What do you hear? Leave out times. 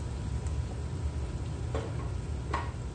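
Diced onions sizzling steadily in hot oil in a non-stick frying pan.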